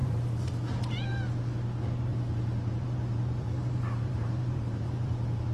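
Domestic cat meowing once, a short call that rises and falls about a second in, over a steady low hum.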